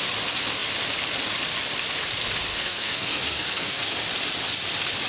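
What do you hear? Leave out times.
Heavy monsoon downpour: a loud, steady hiss of rain.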